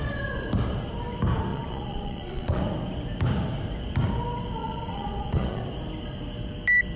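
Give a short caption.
Interval timer counting down a work interval.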